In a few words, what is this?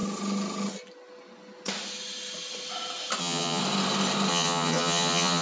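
pump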